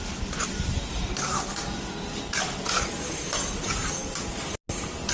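Metal spatula scraping and clicking against an aluminium kadai as goat lung pieces are stirred through thick ground masala: short, irregular scrapes and taps. The sound cuts out for an instant near the end.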